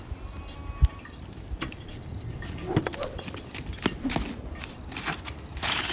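Scattered knocks, clicks and scuffs from children playing on a rope swing, with a short high cry that falls in pitch near the end.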